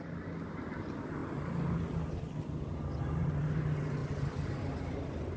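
Wind buffeting a phone's microphone: a low, fluttering rumble that swells a little in the middle.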